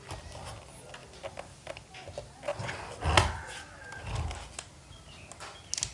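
Small screwdriver undoing the screws in the back of a Harman Kardon Onyx 3 speaker's housing, with scattered light clicks and scrapes and a few soft thumps as the speaker is turned and handled.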